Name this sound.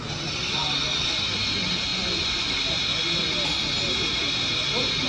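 model train sound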